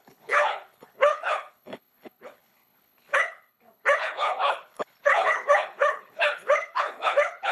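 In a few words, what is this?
dog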